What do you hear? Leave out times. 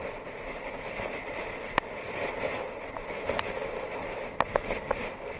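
Wind rushing and buffeting over a bicycle's handlebar-mounted camera microphone as the road bike descends a tarmac lane. The noise is steady.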